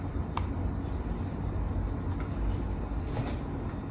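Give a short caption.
Scattered light clinks and taps of glass and metal coffee-brewing gear being handled and set down.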